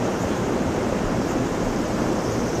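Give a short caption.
Electric commuter trains at a station platform: a steady rumble of a train running on the tracks.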